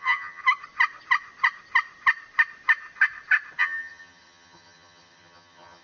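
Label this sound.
turkey call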